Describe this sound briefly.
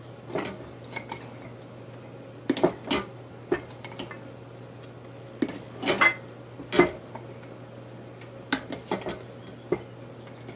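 A measuring cup scooping brown sugar from a glass jar and knocking against the jar and a stainless steel stock pot.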